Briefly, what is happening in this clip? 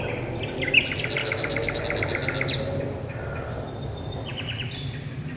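Nightingale singing.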